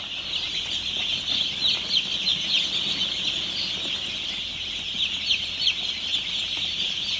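A large flock of three-day-old broiler chicks peeping all together: a steady, dense chorus of short, high peeps that slide down in pitch.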